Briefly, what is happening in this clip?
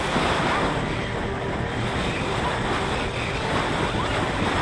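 Steady rush of wind noise over a microphone on a Parrot Disco fixed-wing drone in flight, swelling and easing a little, with a faint steady hum underneath.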